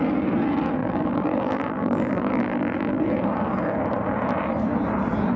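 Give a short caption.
Panavia Tornado GR4 jet flying past, its two RB199 turbofans giving a loud, steady jet noise.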